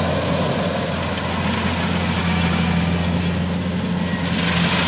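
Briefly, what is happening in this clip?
Kubota AR70 tracked rice combine harvester running steadily while cutting rice: diesel engine and machinery with a steady drone.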